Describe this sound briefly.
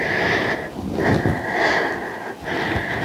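A woman breathing in and out through her nose while exercising, about four faint, evenly paced breaths close to the microphone.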